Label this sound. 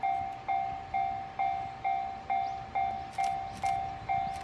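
level crossing bell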